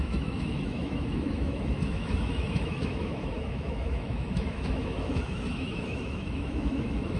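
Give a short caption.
Thameslink Class 700 electric multiple unit pulling into the platform and running past.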